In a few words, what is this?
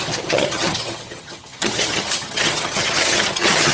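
plastic bag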